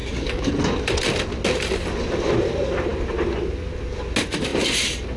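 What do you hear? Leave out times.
Scrap metal clanking and banging, many separate knocks, as pieces are thrown out of a loaded pickup bed onto a scrap pile, over the steady low rumble of heavy machinery running.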